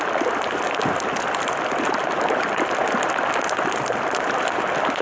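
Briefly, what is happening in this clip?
Floating brash ice crackling and fizzing all around as trapped air bubbles escape from the melting glacier ice, a dense continuous patter of tiny pops.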